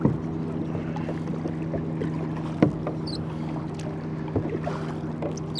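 Kayak being paddled: the paddle dips into the water and knocks a few times against the plastic hull and shaft, over water lapping and a steady low hum.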